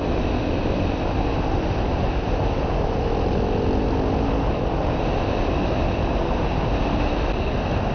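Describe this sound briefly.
Single-cylinder enduro motorcycle engine, first running at low revs.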